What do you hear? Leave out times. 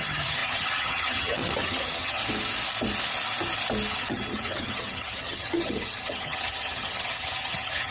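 Tomato, garlic and onion sauce sizzling steadily in a glazed clay tagine pan, with a wooden spatula stirring it and knocking and scraping against the pan now and then.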